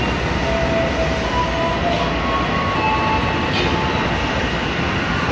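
CC 300 diesel locomotive running as it creeps slowly forward to couple onto freight wagons. Faint short squealing tones come and go, and a few light clicks sound near the end.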